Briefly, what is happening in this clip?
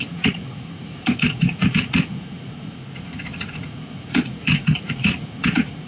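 Computer keyboard being typed on: keystrokes come in short irregular bursts with pauses between them, as a line of text is entered a few letters at a time.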